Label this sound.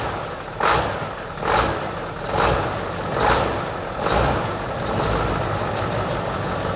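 truck engine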